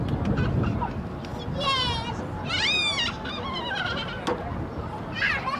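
A few loud, high-pitched bird-like calls: a rapid warbling call about one and a half seconds in, then a longer call that rises and falls in pitch, with another starting near the end.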